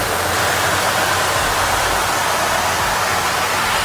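Reichmann Profi 4 Vario belt grinding machine running with a snowboard's base pressed against its sanding belt: a steady hiss of the belt grinding the base, over a low machine hum. This is the fine grind of the base.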